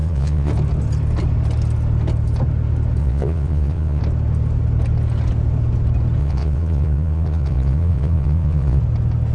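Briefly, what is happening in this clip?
Vehicle engine running at a steady low drone, heard from inside the cab while driving on a rough, rutted dirt road, with frequent small clicks and rattles from the cab over the bumps.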